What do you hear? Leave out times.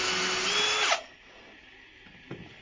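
Bosch Professional 18 V cordless drill drilling a hole into the corner of a wooden window frame.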